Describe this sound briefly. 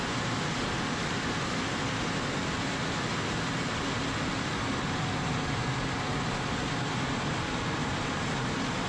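John Deere 6155R tractor's six-cylinder diesel running steadily under load as it pushes a front snowplow through snow, a continuous, even mechanical noise.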